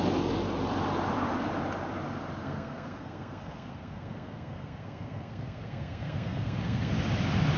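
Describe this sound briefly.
Twin-engine jet airliner landing.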